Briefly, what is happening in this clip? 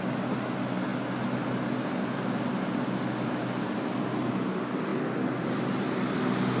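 Daikin heat pump outdoor unit running with its coil iced up: a steady rush of fan air with a low, even compressor hum. The unit is not going into defrost, which the owner puts down to a failed defrost control.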